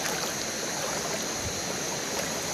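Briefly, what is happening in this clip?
Shallow river water running steadily over rocks, with a steady high-pitched trill of night insects above it.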